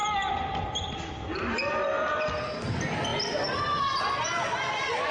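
A basketball bouncing on a hardwood gym court amid players' and spectators' voices, echoing in the large hall.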